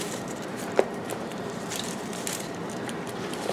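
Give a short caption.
Hands working a boat lily division into potting soil in a plastic pot.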